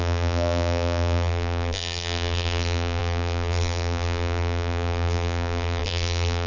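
Steady low hum of a railway station concourse, with a few short clinks and rustles. The loudest comes about two seconds in and another near the end.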